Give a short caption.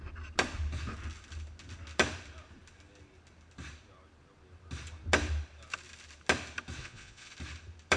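Aerial firework shells bursting overhead.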